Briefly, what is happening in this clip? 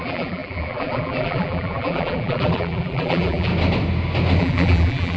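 Two-car JR West KiHa 187 diesel railcar train crossing a steel girder river bridge.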